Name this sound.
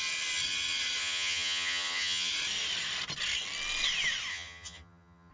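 angle grinder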